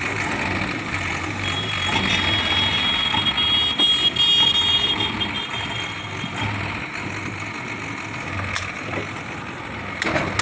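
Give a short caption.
JCB backhoe loader's diesel engine running under load as its front bucket pushes against a broken-down truck.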